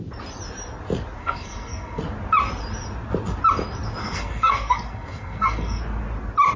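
Golden retriever puppy whimpering faintly in its sleep: a string of short, high squeaks, roughly one a second.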